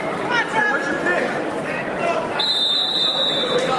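Spectators' voices and shouts fill a gymnasium. About two and a half seconds in, a steady high whistle sounds for about a second, a referee's whistle stopping the wrestling.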